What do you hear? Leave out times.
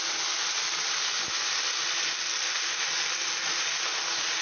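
Thin-cut potato sticks sizzling steadily in hot oil in a metal kadai, stirred now and then with a spatula.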